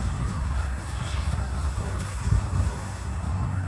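Outdoor background: a steady low hum with faint noise above it, and one soft thump about two and a half seconds in.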